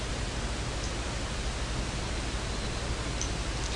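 Steady hiss of the recording's background noise, an even noise floor with a faint low hum beneath it.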